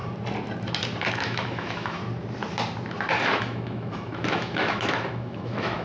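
Paper interleaving from sliced Parma ham rustling and crinkling as it is handled and pulled away from the slices, in a string of irregular crisp crackles that peak in the middle.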